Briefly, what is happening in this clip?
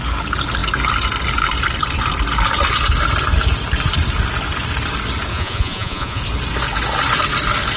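Used cooking oil being poured from a glass jar into a galvanized metal tub, trickling and splashing into the oil already in it.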